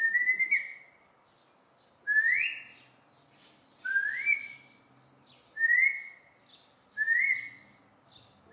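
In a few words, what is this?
whistle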